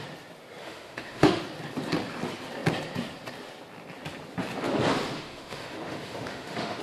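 Aikido throws on foam mats: bare feet shuffling and stamping, and bodies slapping down onto the mat in breakfalls, a handful of sharp thuds with the loudest about a second in.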